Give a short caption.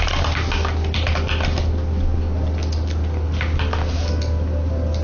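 Typing on a computer keyboard.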